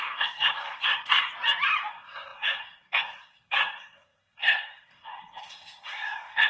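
Caged dogs barking over and over, one call after another with a brief lull a little past the middle.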